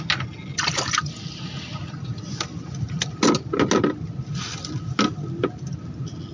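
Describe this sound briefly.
A small hooked fish splashing at the water's surface as it is reeled in: a run of short, sharp splashes.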